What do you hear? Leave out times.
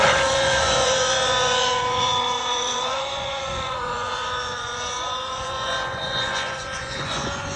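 SAB Goblin Black Nitro radio-controlled helicopter's nitro engine running at a steady high pitch through aerobatic flight. The pitch dips briefly now and then, and the sound grows louder and fainter as the helicopter moves around the sky.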